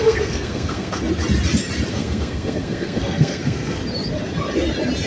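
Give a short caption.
Freight cars of a mixed train (tank cars and covered hoppers) rolling past close by.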